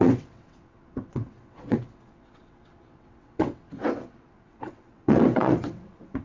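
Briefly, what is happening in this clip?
A loaf of cold-process soap pushed in short strokes across an acrylic soap planer's blade, shaving the rough top smooth: groups of short scraping strokes and knocks of the soap against the acrylic, with pauses between.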